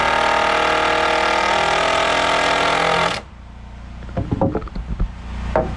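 Cordless drill driving a screw, toenailed at an angle through a floor joist into the ledger; the motor runs steadily for about three seconds with a slight drop in pitch partway, then stops suddenly. A few sharp knocks follow near the end.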